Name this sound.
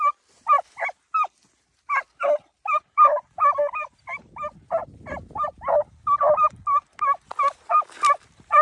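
dog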